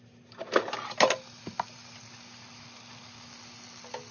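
Air fryer running with a steady fan hum and rush of air. Two sharp knocks come about a second in, then lighter clicks, and one more near the end, as of the basket and food being handled.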